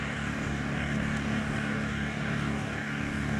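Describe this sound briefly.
A small engine running steadily, a constant low hum with a few faint ticks over it.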